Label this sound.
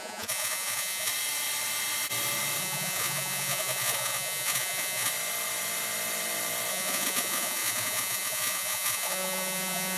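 milling machine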